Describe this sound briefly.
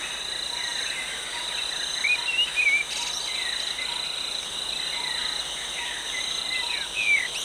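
Several birds chirping and calling over a steady high insect drone, the background changing abruptly several times.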